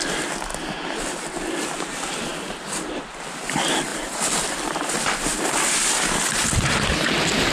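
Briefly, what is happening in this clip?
Long grass and toetoe stems brushing and crackling against clothing and the camera, with footsteps, as someone walks through tall grass.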